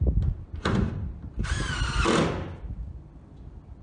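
A power drill running in two short bursts: a brief one about a second in, then a longer whine whose pitch dips and rises again. A few light knocks come first.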